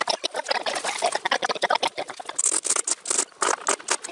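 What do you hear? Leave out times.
Rapid, irregular scratching and clicking of hands and a tool working inside a plastic washing-machine tub.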